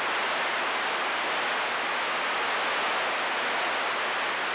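CB radio receiver giving out a steady static hiss between transmissions.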